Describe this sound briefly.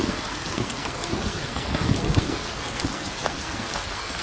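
Steady rain falling, an even hiss of drops.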